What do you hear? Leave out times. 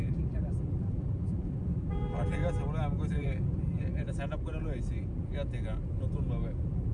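Steady low road and engine rumble heard from inside a moving car.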